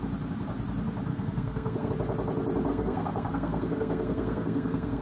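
Helicopter lifting off, its rotor beating rapidly over a steady engine hum, growing a little louder about two seconds in.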